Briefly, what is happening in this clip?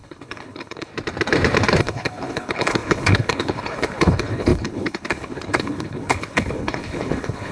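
Paintball markers firing.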